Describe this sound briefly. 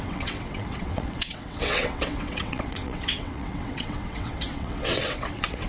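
Eating sounds from spicy braised carp: wet chewing, lip smacks and slurps, a string of quick clicks with several longer slurping bursts.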